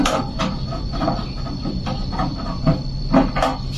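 Screwdriver turning out a screw from a microwave oven's sheet-steel back cover: irregular metallic clicks and scrapes of the tip in the screw head and against the casing.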